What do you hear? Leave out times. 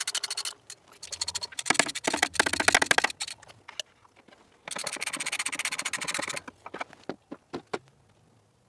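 Hand tools working a spark plug.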